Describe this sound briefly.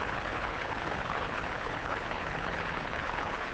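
Light rain falling.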